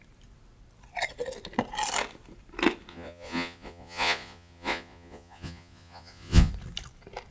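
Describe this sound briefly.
Crispy roasted potatoes crunching.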